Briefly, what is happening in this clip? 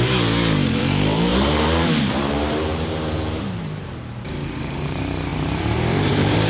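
Motorcycle engines revving and accelerating hard, their pitch rising and falling again and again.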